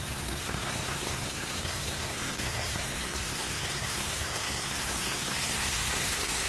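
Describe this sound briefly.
Food frying in a pan.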